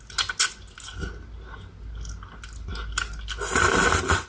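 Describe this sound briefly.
Close-miked eating sounds: crunching bites into raw red bell pepper and chewing of stir-fried instant noodles, in short, separate bursts with quiet gaps.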